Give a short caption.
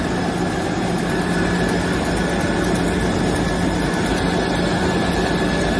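Paper straw bending machine running continuously: a steady mechanical hum with a low drone and a thin high whine held throughout.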